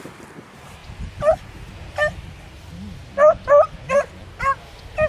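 Beagles baying as they run a rabbit's trail: about eight short, high-pitched barks, starting about a second in and coming closer together in the second half.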